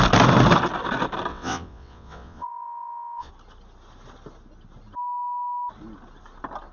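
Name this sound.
car crash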